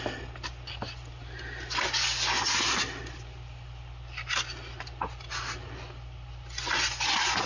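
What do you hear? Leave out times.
Pages of a paperback coloring book being turned.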